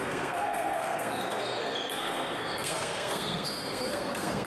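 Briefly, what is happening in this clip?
Table tennis balls being struck back and forth in rallies: a steady scatter of short, high, pinging ticks of ball on bat and table from this and neighbouring tables. This plays under a murmur of voices in a large hall.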